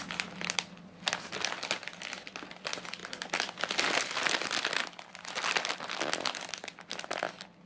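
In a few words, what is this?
plastic bag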